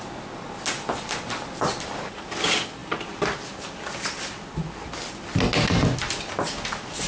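Rustling of clothing and light handling knocks as someone changes into a T-shirt, with a louder burst of rustle and thumps about five and a half seconds in.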